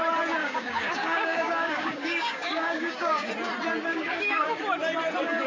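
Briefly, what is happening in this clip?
Women's voices amplified through handheld megaphones, talking over the chatter of a crowd.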